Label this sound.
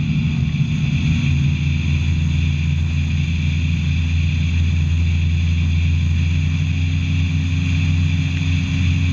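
outboard motor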